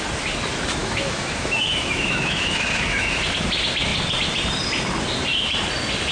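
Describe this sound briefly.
Small birds chirping and twittering faintly in scattered bursts, with a couple of sharp clicks.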